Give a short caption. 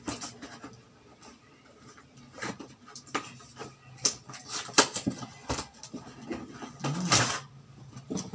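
Gift wrapping and packaging (paper and plastic) rustling and crinkling as presents are handled and unwrapped by hand, in irregular bursts with a few louder crinkles.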